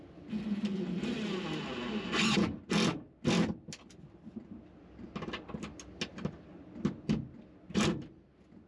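A DeWalt cordless impact driver drives a screw through a plastic bracket into wood paneling. It runs steadily for about two seconds starting half a second in, then fires a series of short, loud trigger bursts spread over the next five seconds as the screw is seated.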